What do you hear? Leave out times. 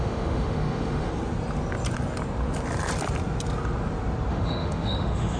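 Outdoor ambience.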